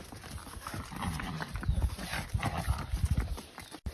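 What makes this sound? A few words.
horse hooves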